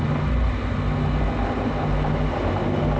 Sound effects > Objects / House appliances
Steady, low hum and airflow from a working air conditioner unit. This is a demo from the full "Apartment Foley Sound Pack Vol. 1", which contains 60 core sounds and over 300 variations. Perfect for any project genre.
airconditioner, ambience, background, roomtone